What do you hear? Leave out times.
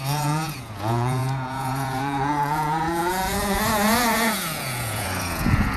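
HPI Baja 5B 1/5-scale RC buggy's two-stroke petrol engine revving up and down under the throttle, its pitch wavering and rising and falling.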